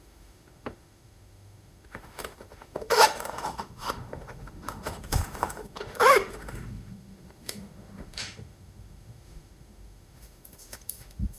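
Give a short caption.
Hands working sticky slime out of a plastic cup and handling small plastic containers.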